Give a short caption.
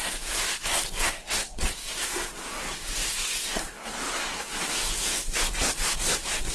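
Fingers rubbing and stroking a white fluffy faux-fur tail close to the microphone: soft rustling and scratching with short, sharper scrapes here and there.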